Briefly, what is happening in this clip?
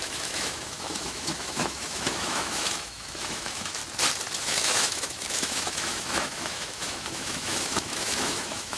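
Freshly picked tea leaves rustling and a woven plastic sack crinkling as armfuls of leaves are stuffed and pressed down into it, an uneven crackling and rustling that comes and goes.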